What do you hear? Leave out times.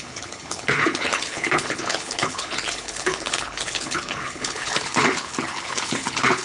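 Large pork meatballs deep-frying in hot oil, sizzling and crackling steadily as they are fried just long enough to set their shape, with a few sharper clinks and scrapes of a utensil turning them.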